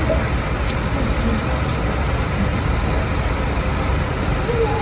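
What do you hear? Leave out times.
Steady low outdoor rumble, like distant traffic, with faint scattered small clicks.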